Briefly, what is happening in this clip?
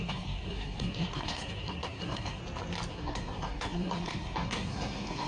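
A dog chewing a raw narrow-barred Spanish mackerel head, teeth crunching on the bone in irregular clicks, over a steady low hum.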